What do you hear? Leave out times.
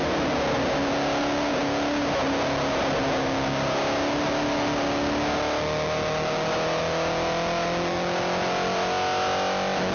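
Spec Racer Ford's four-cylinder engine at full racing pace, heard from the car's own cockpit.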